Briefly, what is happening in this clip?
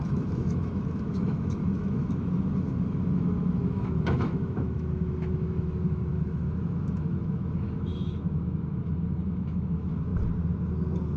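Tata Hitachi hydraulic excavator's diesel engine running steadily under digging load.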